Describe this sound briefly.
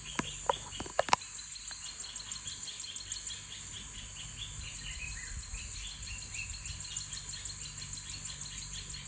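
Insects trilling steadily at a high pitch, with scattered faint bird chirps and a low rumble underneath.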